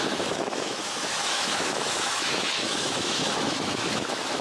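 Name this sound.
fire hose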